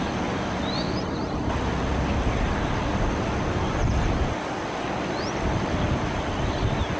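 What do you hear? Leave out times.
Steady outdoor background noise like distant traffic, with short high rising bird chirps scattered through it, some in quick runs, and a thin steady high whine.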